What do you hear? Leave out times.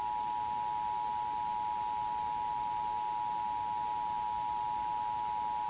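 Emergency Alert System attention signal.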